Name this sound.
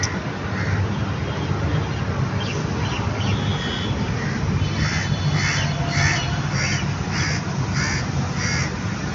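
crow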